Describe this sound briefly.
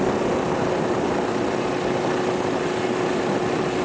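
1972 Rupp Roadster minibike's Tecumseh single-cylinder engine running at a steady cruising speed, heard from on the bike.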